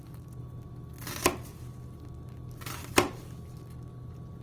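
Kitchen knife cutting through an onion on a plastic cutting board while mincing it: two slow cuts a little under two seconds apart, each a short rising scrape that ends in a sharp tap of the blade on the board.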